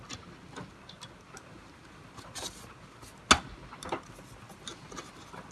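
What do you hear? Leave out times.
Small, irregular plastic clicks and taps from the plastic parts and spring of a Dyson DC41 vacuum's cyclone assembly being worked by hand, the spring not yet seated in its slot.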